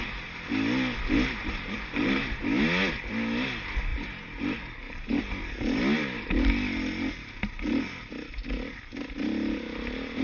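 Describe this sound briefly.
Enduro motorcycle engine revving up and down while being ridden, its pitch rising and falling with the throttle.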